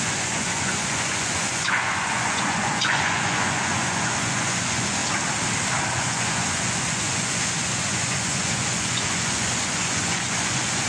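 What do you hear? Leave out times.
Steady rushing noise of coal pouring from a shiploader spout into a steel ship's cargo hold.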